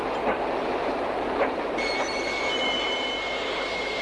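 Railway train running, with steady rolling noise and a few knocks of the wheels over the rails. About two seconds in, a high steady squeal starts and holds.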